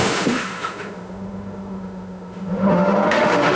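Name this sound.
car engine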